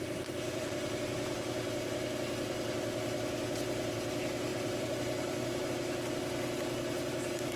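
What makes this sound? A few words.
car engine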